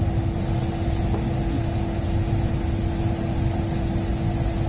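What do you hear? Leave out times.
Sliced kebab meat and tomato sizzling in a stainless steel frying pan over a steady hum.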